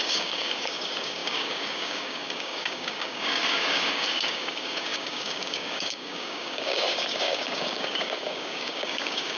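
Handling noise inside a car's cabin: paper rustling with scattered small clicks and taps, and a louder stretch of rustling near the end.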